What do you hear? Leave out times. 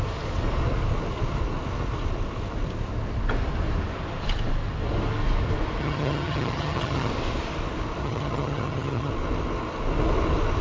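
Steady low rumble of wind buffeting the microphone and wheels rolling during a bicycle ride, with a few faint clicks.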